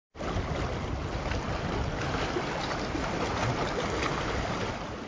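Water splashing and washing against shoreline rocks: a steady, rough wash with small splashes in it. It starts shortly after the beginning and fades out just before the end.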